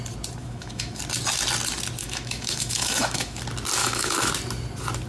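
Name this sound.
foil wrapper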